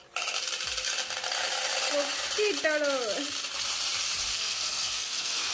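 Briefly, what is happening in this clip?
Small candy-coated chocolates pouring from a plastic bag into a plastic tumbler.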